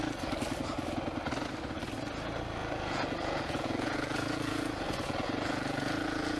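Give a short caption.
Honda CRF450X's single-cylinder four-stroke engine running while riding.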